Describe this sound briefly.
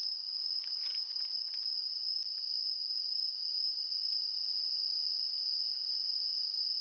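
Crickets chirring in one steady, unbroken high trill, with a few scattered light clicks and cracks.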